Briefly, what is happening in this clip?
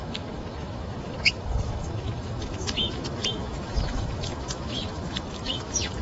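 House sparrows bathing in a stone birdbath, splashing water and fluttering their wings: many quick small splashes and flicks.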